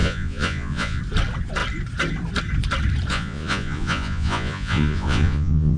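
Spinning reel clicking in a steady rhythm of about three clicks a second as a jig is worked with rod jerks and quick turns of the handle; the clicking stops about five and a half seconds in. Water slapping against the boat hull runs underneath.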